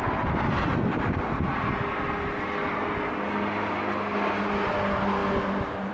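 A car passing on a road, a rush of tyre and engine noise with a steady engine hum that fades out shortly before the end. Wind buffets the microphone at the start.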